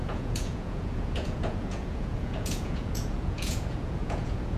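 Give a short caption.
Scattered light clicks and ticks, irregularly spaced, of a tool working on a hybrid bike's handlebar stem bolts as they are tightened down.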